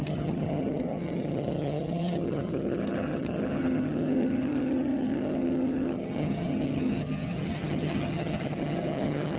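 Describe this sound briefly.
Dirt bike engine heard close up from the bike itself, running hard at race pace, its pitch climbing and dropping again and again as the revs rise and fall.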